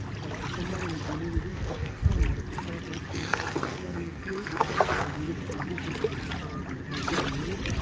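Bathing-beach ambience: water lapping at the shore, with distant voices of bathers running through it.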